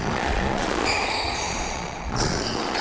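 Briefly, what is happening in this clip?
Squash rally: the ball struck by rackets and hitting the court walls again and again, with short high squeaks from players' shoes on the floor between the hits.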